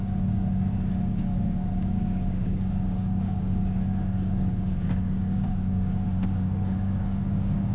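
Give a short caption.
Tractor engine and pull-type forage harvester running steadily under load while chopping standing corn: a constant low drone that holds its pitch throughout.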